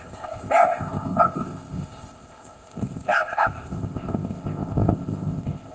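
Briard barking: four short barks in two pairs, one pair about half a second in and a quicker pair about three seconds in.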